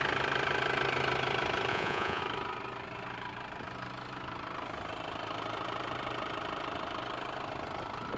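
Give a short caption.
Volkswagen LT 35's 2.8-litre turbodiesel engine running, heard from beneath the truck by the exhaust.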